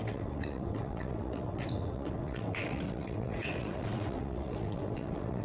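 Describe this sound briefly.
Small wet squishes and scattered sharp clicks of fingers prying cooked black mussel meat from its shell, over a low steady hum.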